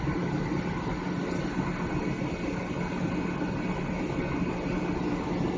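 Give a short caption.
Hyupshin Drill Master 5000 gantry drilling machine running with a steady mechanical hum.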